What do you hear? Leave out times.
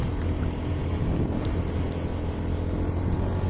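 Motorcycle engine running steadily at cruising speed, a constant low hum, with wind rushing over the microphone.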